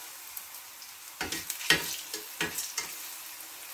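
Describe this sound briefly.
Plantain slices frying in hot oil in a non-stick frying pan, a steady sizzle, broken by sharp clicks and scrapes of a spatula against the pan as the slices are moved about.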